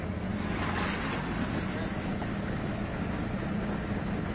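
Auto-rickshaw running along a road, heard from on board: a steady engine drone mixed with road and wind noise.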